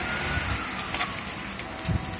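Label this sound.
motor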